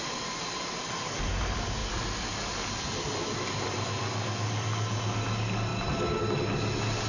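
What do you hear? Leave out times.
Steady rumble and hiss of a train.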